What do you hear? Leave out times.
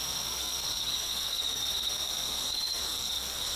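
Chorus of singing insects.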